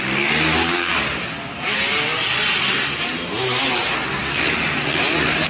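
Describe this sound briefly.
Dirt bike engines revving on a motocross track, their pitch climbing and dropping again and again.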